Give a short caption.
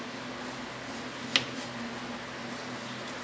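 Kitchen knife cutting slabs of raw pork belly on a plastic cutting board.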